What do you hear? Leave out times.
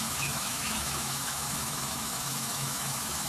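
Bathroom tap running steadily into a sink basin.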